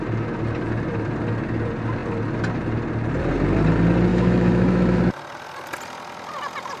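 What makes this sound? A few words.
tractor engine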